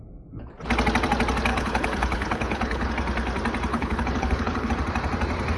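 Modified Massey Ferguson 9500 tractor's diesel engine running through a tall straight exhaust stack, a steady rapid beat of firing pulses. It comes in loud about a second in.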